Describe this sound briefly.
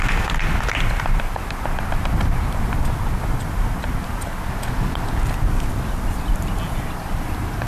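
Wind rumbling on an outdoor microphone.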